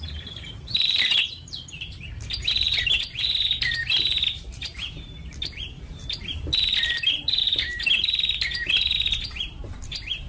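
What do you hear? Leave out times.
Tailorbird calls from a loud bird-lure recording.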